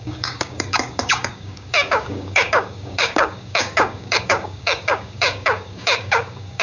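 Indian ringneck parakeet giving a long run of sharp squawks, each falling steeply in pitch. The first few come quickly, then they settle into steady pairs at about two calls a second.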